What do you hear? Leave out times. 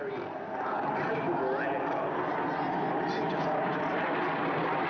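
Saab 37 Viggen's single afterburning Volvo RM8 turbofan, a loud, sustained jet noise from the aircraft flying its display.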